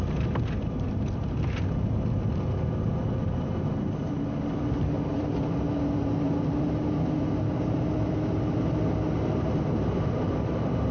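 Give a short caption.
Jet airliner's engines at takeoff power and the rush of air, heard from inside the cabin as the plane lifts off and climbs. The noise is loud and steady, with a deep low rumble.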